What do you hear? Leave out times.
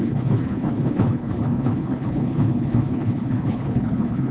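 Traeger pellet grill running with a steady low hum, while metal tongs and a spatula click now and then against the steel grates as burger patties are moved.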